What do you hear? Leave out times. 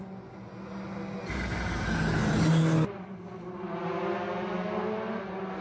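Rally car engine revving hard on the climb, its pitch rising and falling with gear changes as it approaches.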